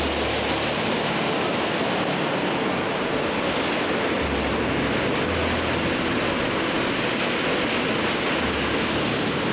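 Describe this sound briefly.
Heavy storm surf from hurricane swell breaking on a rocky cobble shore.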